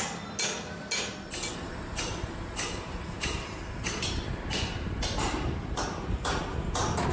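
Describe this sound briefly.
Hammer blows during steel roller-coaster track installation: a few light taps.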